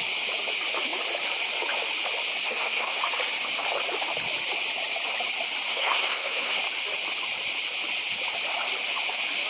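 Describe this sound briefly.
A dense chorus of cicadas buzzing steadily at a high pitch, with a fine rapid pulsing. Beneath it, small waves lap faintly against the stones of the shore.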